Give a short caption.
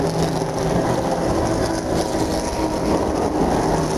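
Turismo Carretera race car engines running past at speed.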